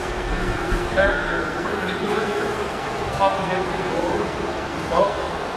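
Brief, indistinct voices in a large, reverberant hall over a steady background hum.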